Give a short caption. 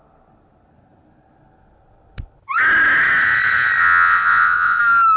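A woman screaming.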